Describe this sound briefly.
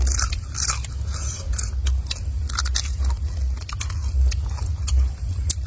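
Close crunching and chewing as cooked freshwater crabs are bitten, shells and all.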